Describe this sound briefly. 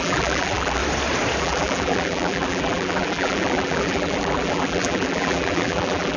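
Shallow, fast river water rushing steadily over rocks and around a wading angler's legs.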